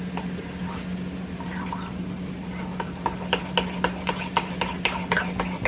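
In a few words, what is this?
stirring pot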